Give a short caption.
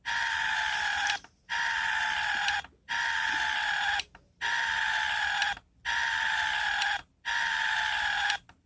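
A man's drawn-out scream, one short clip played over and over through computer speakers.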